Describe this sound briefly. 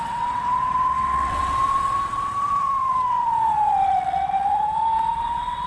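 Ambulance siren wailing.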